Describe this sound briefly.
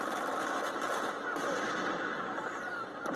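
Film battle soundtrack played through a TV's speakers and picked up by a phone: scattered gunshots over a continuous roar, with the deep bass missing so it sounds thin.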